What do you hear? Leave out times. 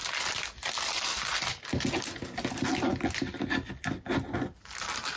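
Thin clear plastic bags crinkling and rustling in irregular bursts as they are handled, with small packets of diamond-painting drills being slipped back into a larger bag.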